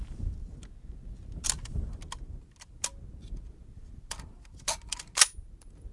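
Desert Tech MDRX bullpup rifle being handled and loaded: a series of sharp metallic clicks and clacks, clustering and loudest toward the end, over a steady low wind rumble on the microphone.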